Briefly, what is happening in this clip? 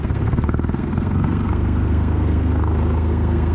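A small sailing yacht's engine running steadily at low speed while manoeuvring in a marina.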